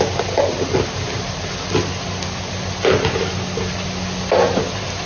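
Onions and garlic frying in oil in a metal kadai with a steady low sizzle, and a steel spatula scraping and knocking against the pan a few times, loudest a little under four and a half seconds in.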